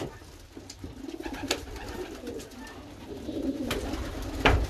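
Racing pigeon hen cooing low and repeatedly, with about five sharp clicks, the loudest near the end. She is agitated, guarding her young squab.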